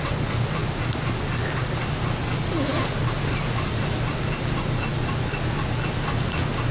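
Steady, even ticking, several ticks a second, over a low steady hum.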